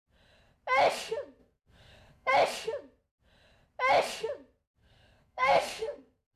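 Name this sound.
sneeze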